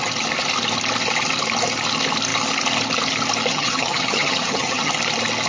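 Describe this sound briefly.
Water from a small cascade splashing and trickling over rocks into a stream pool, a steady rush.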